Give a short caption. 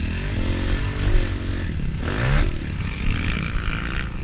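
Motocross bike engine heard from the rider's helmet camera while racing, revving hard up the gears and dropping off again and again for corners and jumps.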